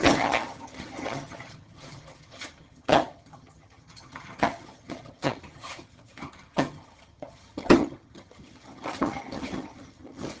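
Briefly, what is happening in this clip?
School supplies being stuffed back into a fabric backpack.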